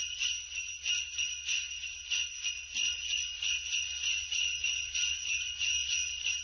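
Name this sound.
sleigh bells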